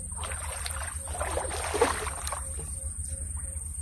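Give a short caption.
Shallow ditch water sloshing and splashing as a wader pulls his hands up out of it, in two washes.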